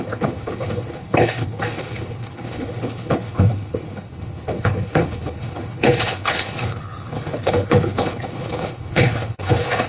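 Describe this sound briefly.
Wire whisk beating cake batter by hand in a plastic bowl: faint, irregular clicks and scrapes of the wires against the bowl and through the thick batter, with three louder taps.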